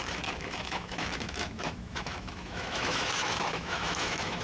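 Clear plastic blister tray of action-figure accessories crinkling and clicking as it is handled and pried open, in scattered irregular crackles.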